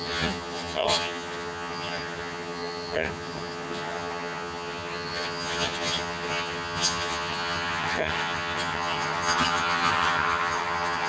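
American bulldog at play: paws scuffling over grass and dry leaves, with a few short grunts and a rougher noise that builds in the second half.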